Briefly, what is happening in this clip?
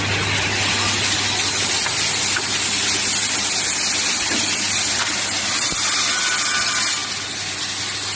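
Automatic two-head woodworking machine running through its cycle of cutting, drilling, glue spraying and setting threaded inserts.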